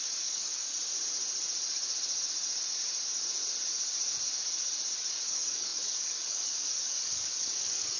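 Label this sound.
cicada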